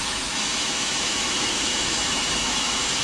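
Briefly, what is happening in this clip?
Electric drill with a 5 mm bit boring into the narrowboat's steel bow panel.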